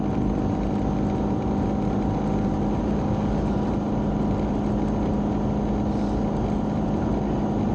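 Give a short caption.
Steady engine drone and road noise heard from inside a moving road vehicle travelling at an even speed; the engine hum holds one pitch throughout.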